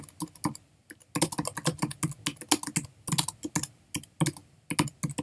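Typing on a computer keyboard: a quick, irregular run of key clicks, with a short pause about a second in.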